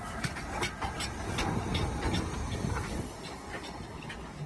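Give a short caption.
LMS Black Five steam locomotive No. 5428, a two-cylinder 4-6-0, moving slowly alongside the platform.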